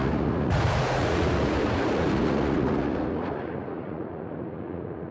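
Two large explosions, the second about half a second in, followed by a long rolling rumble that slowly fades.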